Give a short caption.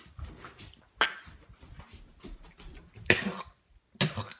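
A man coughing and gagging after a mouthful of pure citric acid powder.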